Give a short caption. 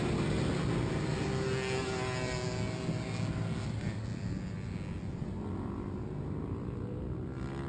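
Racing motorcycle engines lapping a track, their pitch rising and falling as the bikes accelerate, shift and slow, with more than one bike heard at once at times.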